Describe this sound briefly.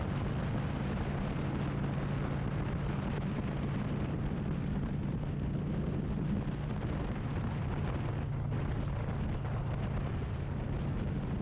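Honda Shadow motorcycle's V-twin engine running at a steady cruising speed, with heavy wind rushing over the microphone.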